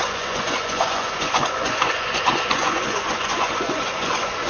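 Muddy ditch water splashing and trickling, with irregular small splashes.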